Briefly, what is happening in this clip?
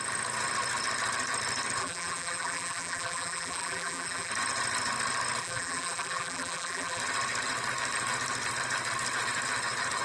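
Small candle-heated lamina flow (thermoacoustic Stirling-type) engine with a graphite piston running steadily at about 830–845 rpm, a fast, even mechanical rattle, its speed creeping up toward its top speed of 850 rpm.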